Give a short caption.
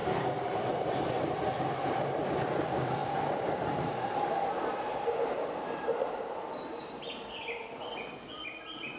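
JR East E233-1000 series electric train pulling out of the platform and accelerating past. Its traction motors give a whine that rises in pitch over the rumble of the wheels on the rails.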